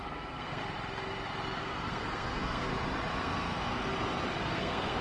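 Ducati Scrambler Sixty2's 399 cc air-cooled L-twin running while the motorcycle is ridden, mixed with wind rushing over the rider's microphone. Both grow slowly louder.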